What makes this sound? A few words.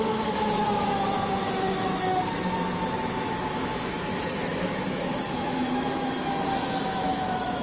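electric train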